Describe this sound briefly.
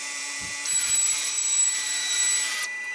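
CNC router spindle running, a steady high-pitched whine broken by several short gaps.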